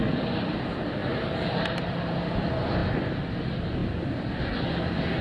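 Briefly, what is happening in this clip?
Twin rear-mounted turbofan engines of a large business jet running at low taxi thrust, a steady rumble with a faint hum.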